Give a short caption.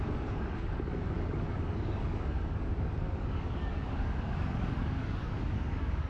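City street ambience: steady traffic noise from passing vehicles.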